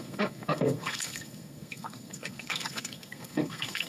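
Young ducks splashing as they bathe in shallow water in a utility sink: a run of splashes in the first second or so, then scattered drips and small splashes.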